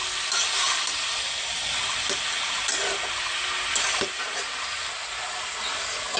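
Food sizzling as it fries in a pan, stirred with a utensil that knocks and scrapes against the pan about ten times at uneven intervals. The hiss thins over the last couple of seconds.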